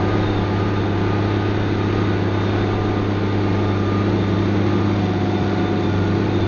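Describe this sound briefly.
Steiger SM-325 Panther IV articulated four-wheel-drive tractor's Komatsu diesel engine running steadily under load while pulling a chisel plow.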